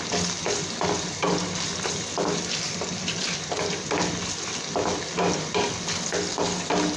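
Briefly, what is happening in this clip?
Sliced onions frying in hot oil with ginger-garlic paste in a non-stick pan, sizzling steadily. A wooden spatula stirs them, scraping and knocking against the pan in repeated short strokes.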